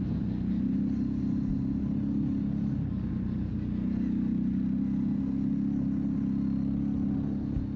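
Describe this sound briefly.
Kawasaki KFX 700 ATV's V-twin engine running steadily while riding.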